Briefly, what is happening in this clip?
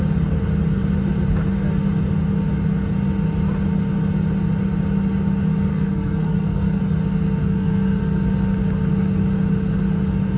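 Steady cabin drone inside an Airbus A319 taxiing, its jet engines at idle: a low hum with a steady tone riding above it.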